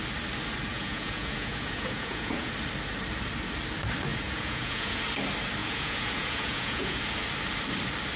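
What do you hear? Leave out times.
Fried rice sizzling steadily in a frying pan over a gas flame while it is stirred with a wooden spatula, with four sharp knocks of the spatula against the pan.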